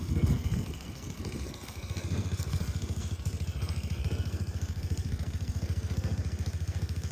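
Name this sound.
engine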